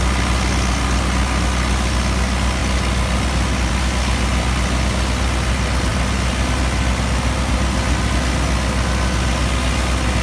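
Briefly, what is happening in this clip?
New Holland Dabung 85 tractor's 85 hp four-cylinder diesel engine running steadily under load, driving a PTO straw chopper that is cutting wheat straw and blowing it into a trolley.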